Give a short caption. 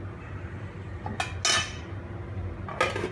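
Stainless steel pot lid being set onto a pan: a handful of sharp metallic clinks with short ringing.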